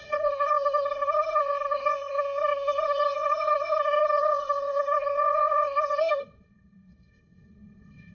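Shofar (ram's horn) blown in one long, steady blast of about six seconds, with a brief broken start before the note settles and a small upward flick just before it cuts off.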